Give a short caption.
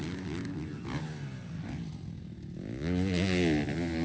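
Several motocross dirt bikes running on a track, their engine notes repeatedly revving up and falling off, overlapping one another.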